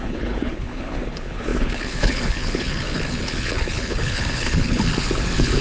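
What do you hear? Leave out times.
Santa Cruz 5010 mountain bike rolling along dusty dirt singletrack: steady tyre noise on the dirt, with scattered clicks and rattles from the bike over bumps.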